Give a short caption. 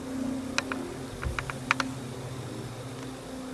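A departing Class 377 Electrostar electric multiple unit running away into the distance: a low, steady hum, with a higher hum that comes and goes. Irregular sharp clicks and ticks sound over it throughout.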